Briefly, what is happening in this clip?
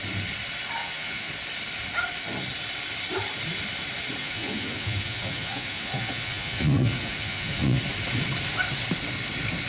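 Narrow-gauge steam locomotive hissing steam, with a few scattered chuffs and knocks.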